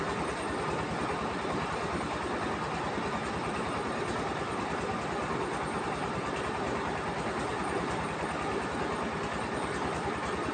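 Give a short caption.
Mobile rice mill running: its engine drives the husker and polisher in a loud, steady mechanical clatter, with a high steady whine above it, as grain is fed through.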